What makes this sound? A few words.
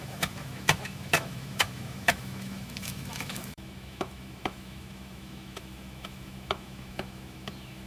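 digging tool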